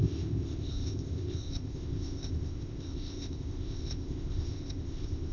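Wooden crochet hook pulling yarn through loops while chaining, giving soft scratchy ticks about one to two a second over a steady low hum.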